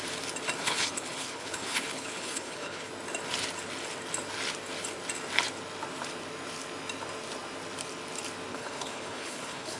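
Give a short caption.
Hand mixing dry flattened rice flakes (aval) with grated coconut, jaggery and a little warm milk in a ceramic bowl.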